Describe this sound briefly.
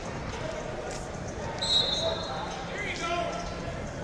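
Echoing sports-hall ambience at a wrestling tournament: a steady babble of coaches and spectators calling out, cut by short, shrill referee whistle blasts from several mats, with a few sharp thumps on the mats.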